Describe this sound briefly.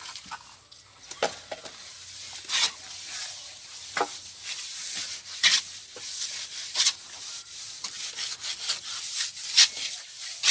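Hand plastering float scraping and rubbing over fresh cement-sand plaster on a wall in repeated irregular strokes.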